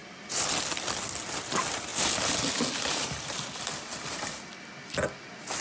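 Plastic shopping bags rustling and crinkling as groceries are handled on a counter, with one sharp knock near the end as an item is set down.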